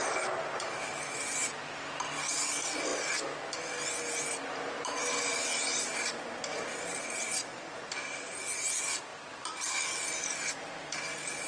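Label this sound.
knife sharpening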